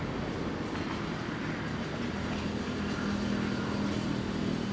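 Steady street background noise of passing traffic, with a low engine hum coming in about two seconds in.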